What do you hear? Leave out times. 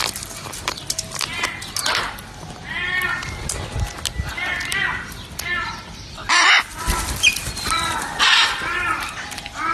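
Pet parrots and other birds calling.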